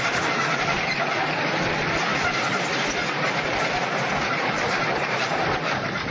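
Tracked armoured vehicle running, a steady, noisy engine-and-track rumble with fine crackle through it.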